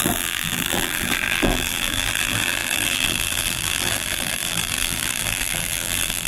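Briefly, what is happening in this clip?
Steam locomotive 414.096, an Austrian-built 0-8-0 of kkStB class 73, hissing loudly as steam blasts from its open cylinder drain cocks while it pulls away, with a few sharp knocks.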